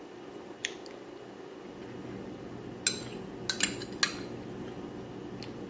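A metal spoon clinking against a small bowl while eating: one light tap about half a second in, then four sharper clinks close together between about three and four seconds in.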